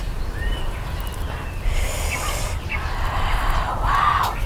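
Lettuce leaves rustling and crinkling as a piece of grilled chicken is wrapped in them by hand and dipped in chili sauce. The rustling comes in patches and is loudest a little after four seconds in. A steady low rumble and a few faint chirps run underneath.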